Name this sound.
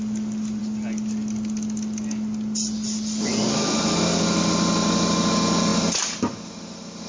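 air gun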